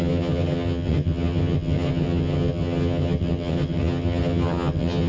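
Wind rushing and buffeting over the microphone of a camera mounted on a hang glider in flight: a dense, fluctuating low rumble with a few sharper gusts.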